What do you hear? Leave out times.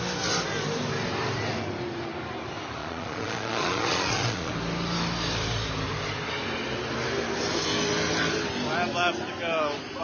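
A pack of Limited Late Model stock cars racing on a short oval track at full throttle. The engine sound swells and fades again and again as the cars come past and move away.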